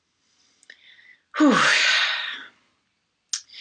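A person's breathy "whew" sigh: a long out-breath, with the voice falling in pitch, starting about one and a half seconds in. A short click follows near the end.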